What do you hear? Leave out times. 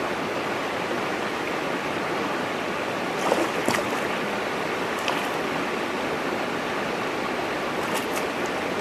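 Small rocky creek flowing, a steady rush of water over stones, broken a few times by brief, sharper, louder sounds.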